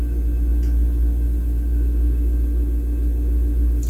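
Room tone: a steady low hum with a fainter steady tone above it, and a faint tick about a second in.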